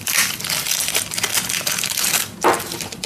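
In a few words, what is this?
packaging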